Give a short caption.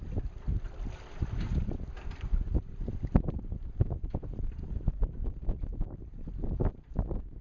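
Wind buffeting the microphone: a continuous low, gusty rumble with irregular thumps, and no steady pitch.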